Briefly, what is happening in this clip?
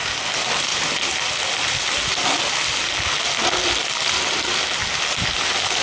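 Food frying in a pan, sizzling steadily, with a few sharp knife taps on a plastic cutting board as tomatoes are diced.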